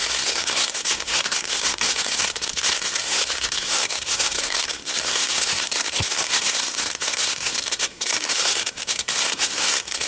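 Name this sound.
sparkler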